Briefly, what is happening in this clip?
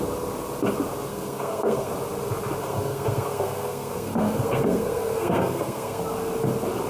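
Footsteps and knocks going down the concrete steps of an underground shelter and through its doorway.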